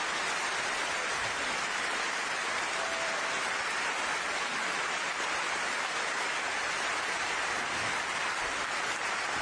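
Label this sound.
applause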